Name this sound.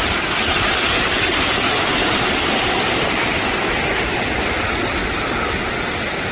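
stream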